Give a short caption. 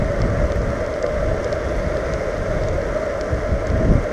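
Steady, uneven rumbling noise of a bicycle being ridden, heard from a camera mounted on the bike: wind buffeting the microphone over the tyres running on a wet road.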